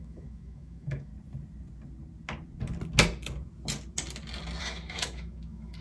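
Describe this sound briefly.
Irregular knocks, clicks and rustles of close handling and movement at a door in a small room, with leash and collar hardware among them; a few louder knocks stand out.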